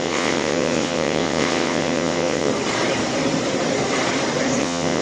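Steady, loud engine din of tractors driving into a large hall, echoing, with no breaks.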